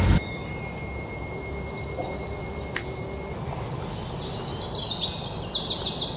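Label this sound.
bird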